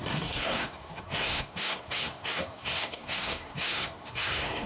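Rhythmic scraping strokes, about two a second, of a white plastic joining strip rubbing along the edge of a fibreboard wardrobe back panel as it is worked into place.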